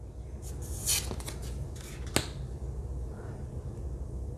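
Oracle cards being handled as one is swapped for the next: a short rustle of card stock sliding about a second in, a few light ticks, and one sharp click a little after two seconds, over a steady low hum.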